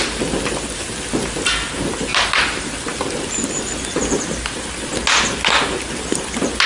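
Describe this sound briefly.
Steady rain with a low rumble underneath, and a wood fire crackling: about a dozen sharp pops of burning logs, bunched in two spells.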